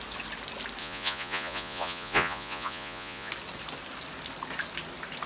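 Rain dripping: scattered sharp drops pattering over a faint wash of water noise, with one louder drop or tap about two and a half seconds in.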